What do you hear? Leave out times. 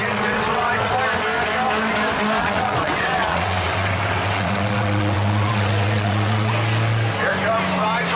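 Several car engines running and revving unevenly as the cars slide around an oval on rear rims fitted with welded steel plates instead of tyres, over crowd voices.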